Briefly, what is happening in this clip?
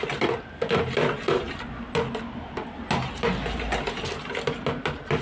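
Wire whisk beating raw eggs in a clear plastic container.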